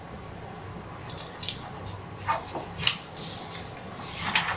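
Meeting-room background: a steady low hum with scattered paper rustling and small handling clicks, growing busier near the end as someone moves papers at the table.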